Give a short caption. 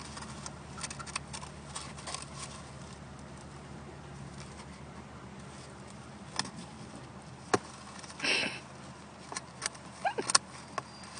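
Light, irregular tapping, scratching and scraping of a pet hedgehog's feet and a cardboard toilet paper tube knocking and sliding against a plastic tub as the hedgehog shuffles about with the tube stuck over its head.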